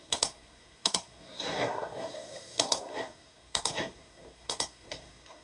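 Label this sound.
clicks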